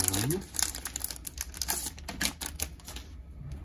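Plastic trading-card sleeves and top loaders being handled and worked open, giving a quick run of crackles and clicks that stops about three seconds in.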